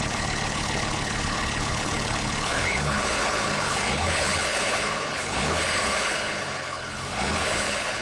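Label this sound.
car engine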